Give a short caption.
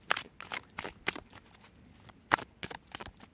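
A deck of oracle cards being shuffled by hand: irregular short flicks and clicks of the cards.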